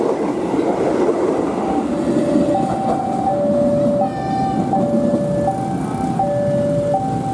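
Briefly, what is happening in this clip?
Diesel locomotive and passenger coaches rolling past, a steady rumble of wheels on rail throughout.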